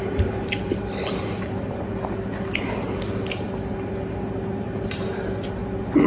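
A person chewing food with faint wet mouth clicks and smacks. Near the end comes a short, louder vocal sound that falls in pitch.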